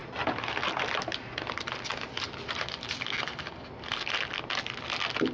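Foil wrapper of a baseball card pack crinkling and crackling as it is handled, in quick irregular runs of sharp crackles, thickest about half a second in and again near the end.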